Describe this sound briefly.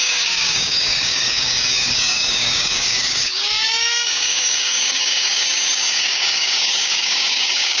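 Angle grinder with a cut-off disc cutting through galvanized square steel tubing: a continuous grinding hiss and whine.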